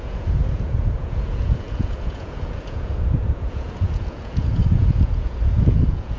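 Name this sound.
wind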